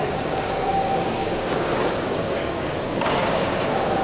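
Several GT12-class 1/12-scale electric RC cars running laps on a carpet track: a steady whine of motors over tyre noise, with a sharp knock about three seconds in.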